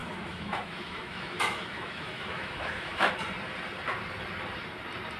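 Steady vehicle rumble with five sharp knocks spread through it, the loudest about three seconds in.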